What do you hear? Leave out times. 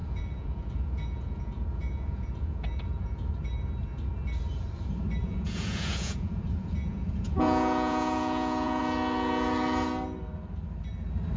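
Union Pacific freight train approaching slowly, its lead diesel locomotives (a GE ES44AC and an AC4400CW) making a steady low rumble.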